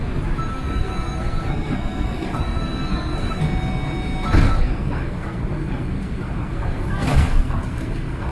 Taipei, Taiwan - Orange Line (Taipei Metro)
from Guting Station to Songjiang Nanjing station, Binaural recordings, Zoom H4n+ Soundman OKM II
6 February 2014, ~17:00